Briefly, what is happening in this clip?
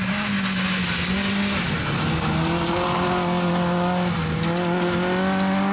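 Citroën C2 R2 Max rally car's naturally aspirated four-cylinder engine revving hard on a gravel stage, its pitch climbing through the gears and dropping sharply on lifts and braking, with tyre and gravel noise. Abrupt cuts join several passes.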